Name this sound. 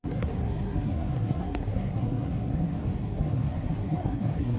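train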